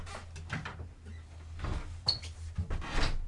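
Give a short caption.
Footsteps and the handling of a door being opened.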